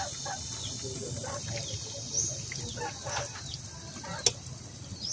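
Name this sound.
birds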